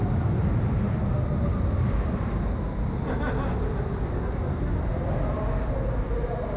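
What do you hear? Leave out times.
Electric commuter train running on the elevated tracks.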